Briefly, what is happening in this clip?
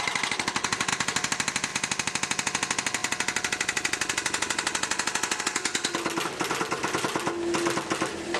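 Excavator-mounted hydraulic breaker hammering gunite pool concrete: a loud, fast, continuous rapid-fire pounding.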